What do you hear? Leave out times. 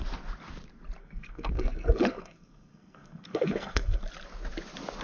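A hooked cutthroat trout splashing and thrashing at the lake surface.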